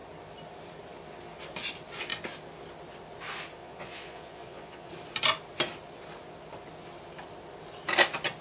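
A ceramic plate and a kitchen knife handled on a wooden cutting board: a few brief scrapes and clatters, the loudest near the end.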